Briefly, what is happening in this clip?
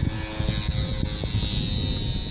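RC Super Cub model airplane flying overhead, its motor and propeller giving a steady high whine, over an uneven low rumble of wind on the microphone.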